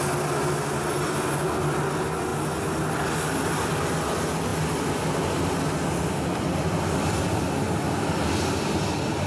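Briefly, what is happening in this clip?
CFM56 turbofan engines of a Boeing 737-800 running steadily at taxi power, a continuous rumble with a thin high whine held on top.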